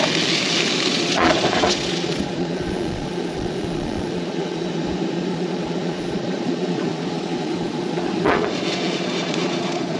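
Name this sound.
frying pan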